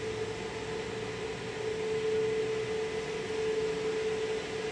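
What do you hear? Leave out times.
Christ Aquatus Prime rollover car wash gantry running, a steady machine hum with a strong steady tone that swells and eases as the gantry travels along the vehicle.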